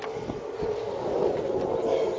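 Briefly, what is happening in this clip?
KAMAZ truck diesel engine idling steadily, heard close up at the open engine bay.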